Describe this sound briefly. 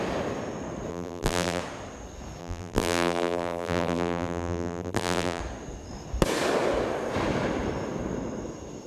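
A consumer firework cake firing single aerial dahlia shells one after another.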